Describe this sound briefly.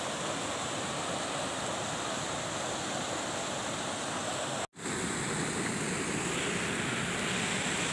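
A waterfall and its rapids rushing over rock ledges, a steady loud wash of water.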